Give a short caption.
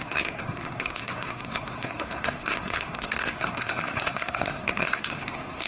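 Foil sachet of slime liquid crinkling as it is handled and cut open with scissors, with many small clicks and one sharp knock.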